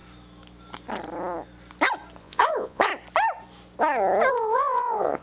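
Chiweenie (chihuahua–dachshund mix) puppy vocalizing while play-fighting. A short growl comes about a second in, then four sharp high yips, then a long wavering bark-whine near the end: puppy 'back talk'.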